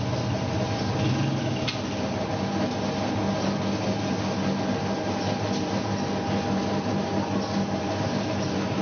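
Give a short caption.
Motor-driven naswar machine running steadily, its steel pan turning against a fixed pestle as it grinds the tobacco snuff mash. It makes a steady mechanical hum with a light, regular clicking.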